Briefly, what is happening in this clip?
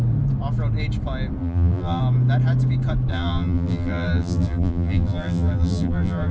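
Supercharged 2007 Mustang GT's 4.6-litre V8 and exhaust heard from inside the cabin.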